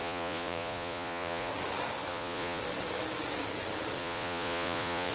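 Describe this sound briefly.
A pack of dirt late model race cars running at full race speed, their V8 engines merging into a steady, loud engine noise that swells each time cars pass close by.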